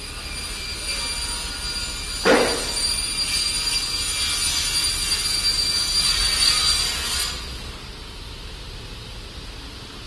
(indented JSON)
{
  "title": "haan, böttinger str, fa mohr, holzzuschnitt",
  "latitude": "51.19",
  "longitude": "7.00",
  "altitude": "136",
  "timezone": "GMT+1"
}